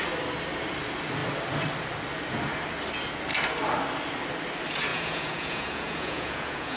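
A few scattered light clicks and knocks from handling a tape measure and a derailleur hanger alignment gauge at a bicycle's rear wheel, while the hanger is checked for straightness. A steady low hum runs underneath.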